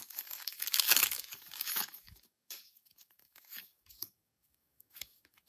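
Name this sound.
card packet wrapper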